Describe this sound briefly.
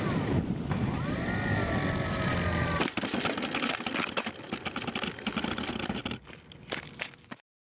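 Twin electric motors and 10x6 propellers of a foam RC plane whining, heard from on board, the pitch rising and falling.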